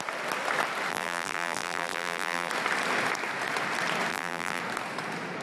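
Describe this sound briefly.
Crowd applauding.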